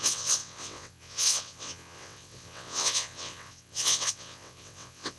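Crunchy foam-bead slime being squeezed and folded in the hands, the foam beads crackling in several short crunchy bursts with quiet gaps between.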